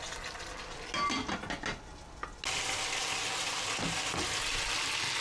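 Chicken pieces sizzling in a hot pan, stirred with a wooden spatula that knocks and scrapes against it a few times. About halfway through the sizzle suddenly gets louder and hissier and stays that way.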